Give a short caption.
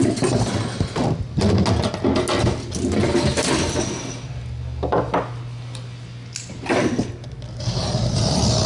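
A large cardboard box being cut open.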